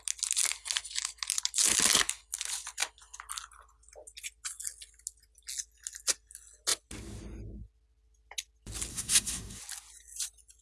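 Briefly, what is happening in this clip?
Glossy slime squeezed from plastic piping bags and squished by hand: bursts of sticky crackling and clicking, with three short low squelches.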